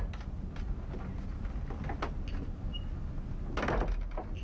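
A wooden door being handled and opened or shut: a few short clicks and knocks, the loudest about four seconds in, over a steady low rumble.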